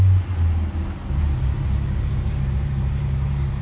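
Steady low motor hum, like an engine idling. It drops in level and shifts pitch about half a second in, then holds steady.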